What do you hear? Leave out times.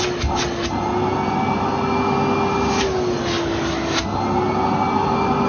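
A 1993 Numatic Henry HVR200 cylinder vacuum cleaner running with a steady motor whine and airflow noise. Its pitch dips slightly a few times as the hose and wand are handled.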